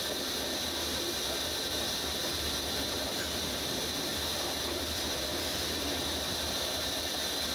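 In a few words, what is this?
train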